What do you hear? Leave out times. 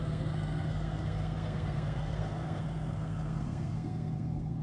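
Engine of a Wacker Neuson ride-on tandem drum roller running steadily with a strong low hum as the steel drums roll over and compact loose crushed recycled asphalt.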